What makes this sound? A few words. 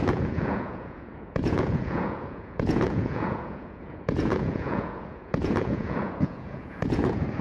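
fireworks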